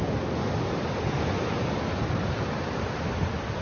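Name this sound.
ocean surf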